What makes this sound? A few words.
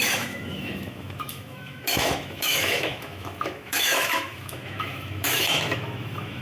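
spatula in pan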